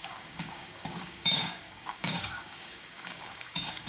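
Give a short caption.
Stainless-steel spider skimmer stirring cashews frying in hot oil, clinking and scraping irregularly against an iron kadai, over a steady faint sizzle of the oil.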